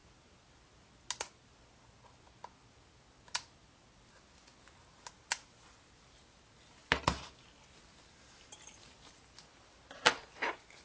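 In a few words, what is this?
device casing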